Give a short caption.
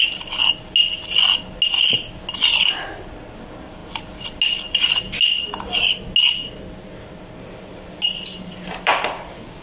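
Metal teaspoon clinking and scraping against a glass jar while powdered sugar is scooped out, in two runs of quick, ringing taps with a short pause between.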